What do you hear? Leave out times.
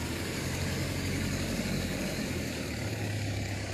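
An engine running with a steady low hum under a hiss.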